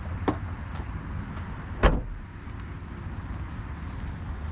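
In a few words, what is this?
car door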